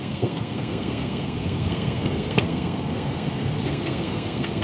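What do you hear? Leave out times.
Steady low wind noise buffeting the microphone on a stormy seafront, with a few short sharp cracks scattered through.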